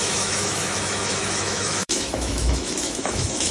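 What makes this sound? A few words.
water tap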